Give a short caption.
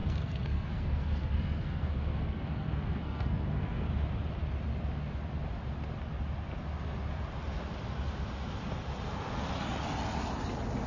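Wind buffeting the microphone, a steady low rumble.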